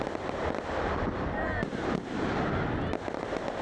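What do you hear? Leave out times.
Fireworks display: an irregular rapid string of sharp cracks and bangs over a continuous hiss, as aerial shells burst into crackling white and pink stars.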